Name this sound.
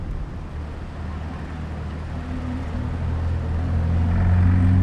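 car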